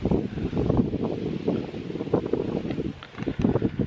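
Wind buffeting the microphone: a loud, gusty low rumble that rises and falls unevenly.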